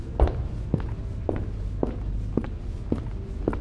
old town, Ljubljana - walking, at night